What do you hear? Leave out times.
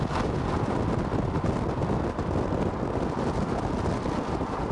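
Wind buffeting the camera microphone over the rumble of a moving vehicle.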